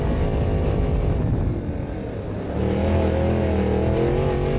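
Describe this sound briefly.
Crate Late Model dirt race car's V8 engine heard from inside the cockpit, running hard at high revs.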